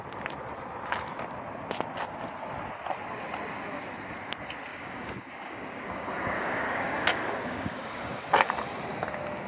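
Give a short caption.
Steady outdoor background noise with scattered light clicks and taps.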